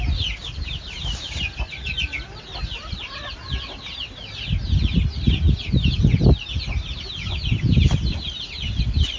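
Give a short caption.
Chickens clucking over a steady stream of quick, high, falling chirps, with rustling and low bumps from a rooster being handled and held by its wings.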